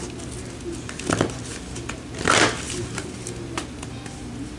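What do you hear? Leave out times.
A deck of oracle cards being shuffled by hand: soft rustling and faint ticking of the cards, broken by four brief, sharper bursts of cards.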